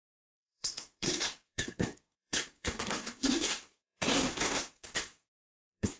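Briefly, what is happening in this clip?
Plastic shrink-wrap being torn and peeled off a cardboard box.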